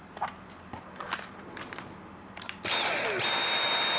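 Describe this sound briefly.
Small clicks and plastic handling as the screw is driven home.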